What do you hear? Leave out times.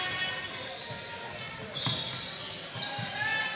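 Basketball game sounds in a large gym: the ball bouncing on the hardwood court, sneakers squeaking in short high bursts, and players and spectators calling out, echoing in the hall.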